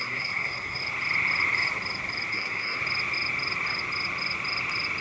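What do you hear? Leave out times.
A steady chorus of calling frogs.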